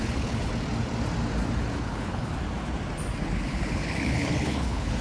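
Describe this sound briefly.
Steady road traffic noise: a continuous low rumble of passing vehicles.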